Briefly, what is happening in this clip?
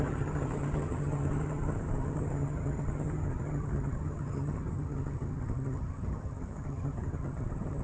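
A cable-car gondola cabin riding along its haul cable, giving a steady low rumble with unsteady wind-like noise.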